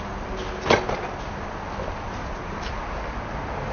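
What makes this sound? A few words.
knocks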